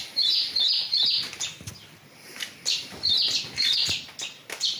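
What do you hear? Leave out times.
Small birds chirping.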